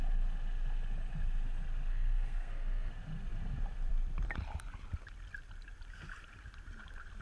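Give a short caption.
Muffled underwater sound heard through a camera housing.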